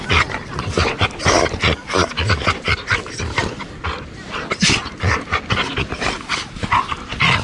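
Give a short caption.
Two dogs play-fighting, a fast, unbroken run of short yips, barks and whines as one grips the other's neck and the other snaps back.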